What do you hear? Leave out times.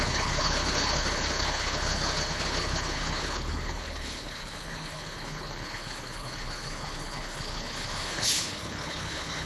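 A Ford dump truck's engine starting.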